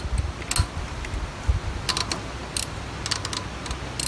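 Ratchet wrench on a deep 14 mm socket and extension, clicking in short quick runs as it is swung back and forth to break loose and back out a spark plug, after one sharp click about a second in.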